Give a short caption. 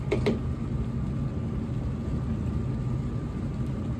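Minced-pork zhajiang sauce bubbling in an iron wok over a gas burner, stirred with a steel ladle that clinks against the wok several times.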